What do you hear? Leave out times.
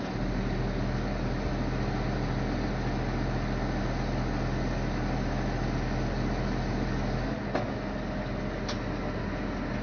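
Scania G490 truck's 13-litre straight-six diesel engine running at idle, a steady low hum that shifts in level a few times. A few light clanks are heard.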